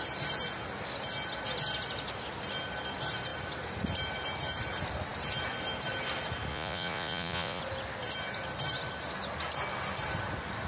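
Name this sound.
crossing bell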